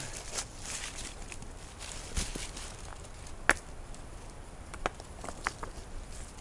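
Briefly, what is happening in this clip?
Rocks being set and shifted around a stone fire ring, with irregular knocks of stone on stone and rustling of dry leaves as they are moved.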